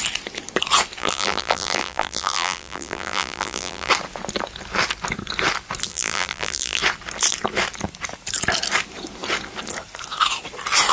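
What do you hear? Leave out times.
Close-miked chewing of crisp, juicy apple slices: irregular wet crunches and mouth clicks.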